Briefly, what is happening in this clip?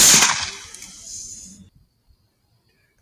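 Rifle shots.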